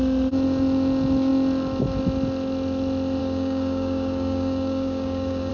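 SEAFLO 12-volt macerator pump motor running steadily with a constant electric hum while pumping out an RV's black water tank, with a short bump about two seconds in.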